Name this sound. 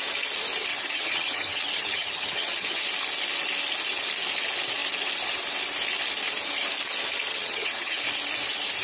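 frying fish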